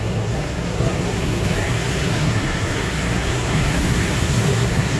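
Steady workshop background noise: a low hum with an even hiss over it, unchanging, with no distinct event.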